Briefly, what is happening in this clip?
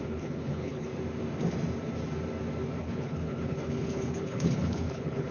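Inside a MAZ-105 city bus on the move: steady diesel engine and drivetrain hum with road and tyre noise.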